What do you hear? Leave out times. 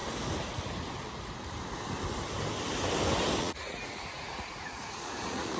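Small waves breaking and washing up on a sandy shore.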